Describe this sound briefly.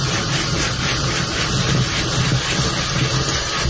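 Tap water running steadily into a foamy sink while a large, coarse-pored grout sponge is soaked and squeezed in the soapy water, with a few brief wet squelches.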